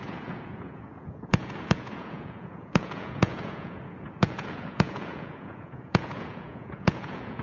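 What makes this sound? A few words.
fireworks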